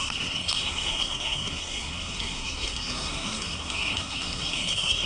Midway Atoll soundscape ... Sand Island ... birds calls from laysan albatross ... bonin petrel ... white tern ... distant black-footed albatross ... and cricket ... open lavalier mics on mini tripod ... background noise and some wind blast ... petrels calling so still not yet light ...